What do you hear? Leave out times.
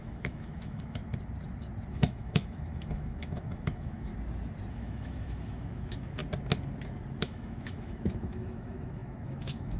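Small metallic clicks and ticks of a folding knife being reassembled with a precision screwdriver: the bit working in a screw, and parts and tools handled and set down.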